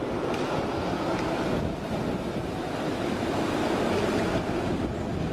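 Steady rattling noise of a San Francisco cable car line: the cable running in its slot under the street and cable cars on the hill, with cars driving up the street.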